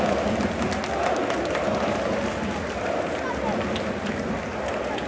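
Large stadium crowd of football supporters singing and cheering en masse, with nearby voices and scattered clapping; the massed singing eases off about halfway through.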